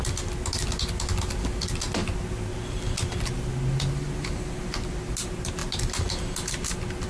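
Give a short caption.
Typing on a computer keyboard: irregular runs of key clicks throughout, over a faint steady hum.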